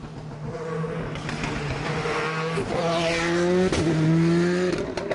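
Race car engine at high revs, growing louder as the car approaches, with a brief break in the engine note about three and a half seconds in. A run of sharp pops near the end.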